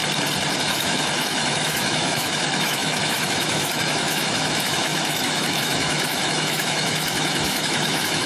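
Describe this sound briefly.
Pillow packaging machinery running, a steady, dense mechanical hum with a whine on top, unchanging throughout.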